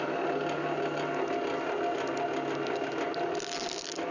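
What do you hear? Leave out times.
BLUEROCK MWS-808PMO motorized wire stripper, its 1 HP electric motor and gear-driven cutter rollers running steadily.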